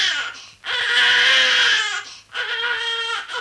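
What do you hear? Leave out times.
Newborn baby crying.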